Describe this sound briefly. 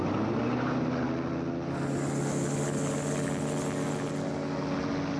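Gyroplane engine and pusher propeller opening up to full power for a takeoff run.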